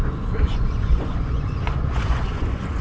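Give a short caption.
Steady low rumble of wind on the microphone and waves against a fishing boat's hull, with a few light knocks and clicks of gear in the boat.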